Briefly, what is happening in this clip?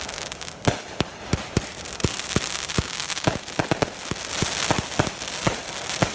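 Brothers Blonde Joke 500-gram consumer firework cake firing.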